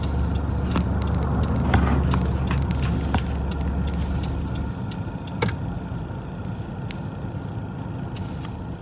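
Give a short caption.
Road vehicles idling in stopped traffic: a steady low engine rumble, with a few faint clicks and knocks.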